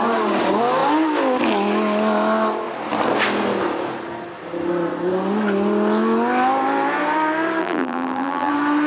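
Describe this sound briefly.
Lamborghini Huracán LP610-4's mid-mounted V10 revving hard on a track, its pitch climbing and dropping back several times as it accelerates, lifts and accelerates again.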